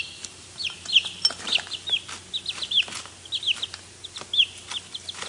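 Baby chicks peeping: a rapid, continuous run of short, high cheeps from several chicks together, with a few light knocks among them.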